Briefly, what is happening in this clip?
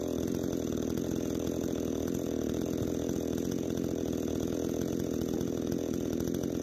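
Neo-tec NCS5800 58cc two-stroke chainsaw running at a steady speed without a break.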